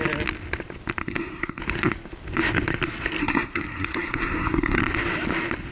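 Kayak paddle strokes: the blades dipping and splashing in the water every second or two, with water dripping and many small clicks and knocks.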